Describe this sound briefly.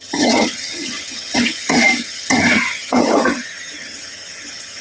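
Potato slices deep-frying in hot oil in a metal wok: a loud sizzling hiss that comes and goes between cuts, with a metal slotted spoon clinking and scraping against the pan as the chips are stirred and lifted out.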